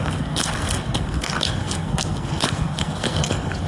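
A child's sandalled feet hopping and landing on a concrete sidewalk: a handful of light, irregularly spaced footfalls.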